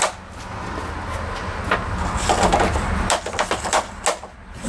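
Hockey stick blade and pucks clacking on a plastic shooting pad: a string of sharp, irregular taps and cracks from stickhandling and shooting, the loudest cracks a little past the middle and about a second before the end.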